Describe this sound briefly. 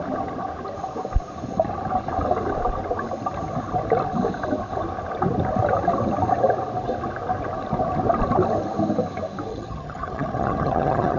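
Scuba regulator exhaust bubbles gurgling underwater, heard muffled through an action camera's waterproof housing, swelling and fading irregularly with the divers' breaths.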